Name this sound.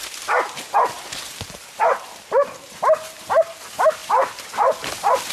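dog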